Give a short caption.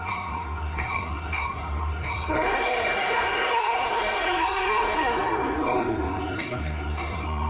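Maine Central (Pan Am Railways) diesel locomotive 518 approaching a grade crossing, its engine rumbling low and steady. It sounds its multi-note air horn for the crossing.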